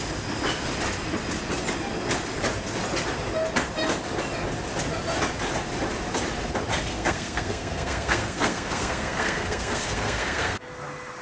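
Inside a moving 71-933 Lev tram: a steady rumble of the wheels on the rails, with frequent clicks and rattles. Near the end the sound drops suddenly to a much quieter hum with a faint steady tone.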